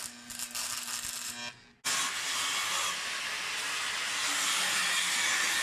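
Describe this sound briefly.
Wood being sawn for a gate, a steady hissing rasp.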